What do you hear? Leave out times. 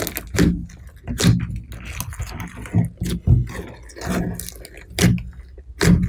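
Hands squeezing and kneading a large batch of slime, giving sticky squelches and irregular sharp pops and clicks.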